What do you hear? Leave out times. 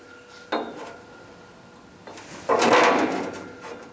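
Hammer tapping a steel pipe tack-welded to a flange, knocking it gently into square with the flange.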